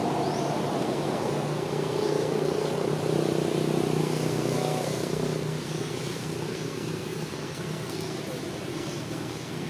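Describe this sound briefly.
A motor vehicle's engine running steadily as a low hum outdoors.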